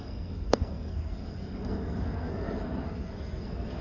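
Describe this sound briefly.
Steady low outdoor rumble.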